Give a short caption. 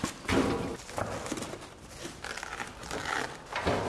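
Unpacking sounds: cardboard and plastic wrapping rustling and crinkling in irregular bursts, with an aluminum trailer-step frame scraping and knocking on a wooden workbench.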